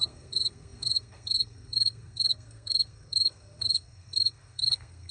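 A cricket chirping steadily and evenly, about two high-pitched chirps a second.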